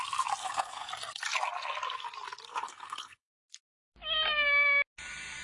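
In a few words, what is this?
pouring liquid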